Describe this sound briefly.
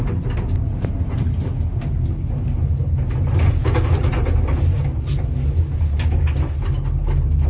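1977 Zremb passenger lift car travelling, with a steady low rumble and scattered rattling clicks.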